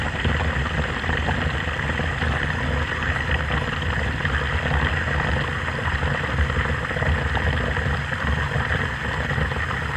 Sound effects > Objects / House appliances
A looping version of a recent hydrophone recording requested by a fellow member.
water, tap, hydrophome, bathrrom, sink